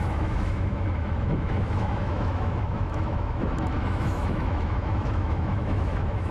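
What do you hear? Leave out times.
Loud, steady low rumble of a boat at sea, with no clear change or break.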